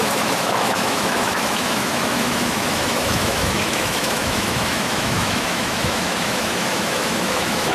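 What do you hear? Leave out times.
Heavy rain mixed with hail falling steadily on the lawn, street and porch, with a few sharp ticks now and then.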